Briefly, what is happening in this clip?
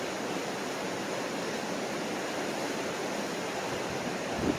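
Broad stretch of the Mississippi River rushing over the rock falls at Chain of Rocks: a steady, even water noise.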